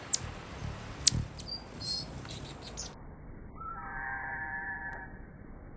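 Anna's hummingbirds hovering and squabbling at a feeder: a low wing hum with two sharp clicks and short, high squeaky chirps in the first couple of seconds. After a cut, a steady buzz of several pitches runs for about a second and a half.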